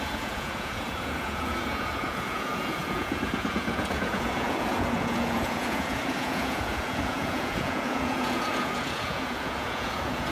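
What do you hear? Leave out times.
Electric train running along the line.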